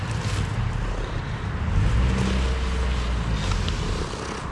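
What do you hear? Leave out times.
Smoky calico cat purring close to the microphone: a steady low rumble that rises and falls in level.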